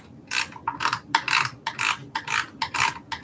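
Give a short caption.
Ratchet wrench clicking in several runs of rapid clicks, with short breaks, as a fender mounting bolt on the e-bike is turned in.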